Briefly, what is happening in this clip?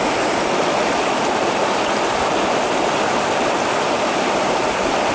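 A shallow rocky creek flowing over boulders and through a small riffle of white water: a steady, unchanging rush of running water.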